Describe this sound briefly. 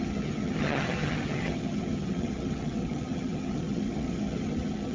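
Steady drone of woodworking machinery and dust extraction in a panel-processing shop.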